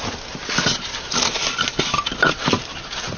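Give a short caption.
Firewood logs and a canvas carrier being handled by gloved hands: rustling of canvas and straps with light knocks of wood.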